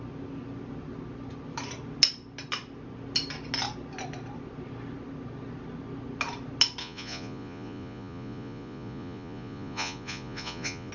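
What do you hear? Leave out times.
A small metal spoon clinking and scraping against the inside of a small glass jar of cherries, in short irregular clusters of clicks, over a steady hum.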